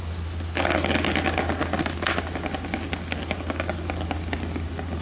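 Quick light pattering, clicking and scratching from a playing Maine Coon kitten's paws and claws on a surface, starting about half a second in and going on in a busy run, over a steady low hum.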